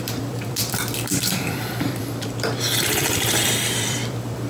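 Crab leg shells being cracked and picked apart by hand: several sharp cracks and clicks in the first two and a half seconds, then a softer stretch of rustling, crackling noise about three seconds in.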